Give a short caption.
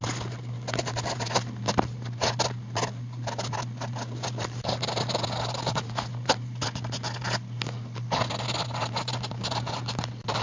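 Pencil scratching across lined notebook paper as words are written out.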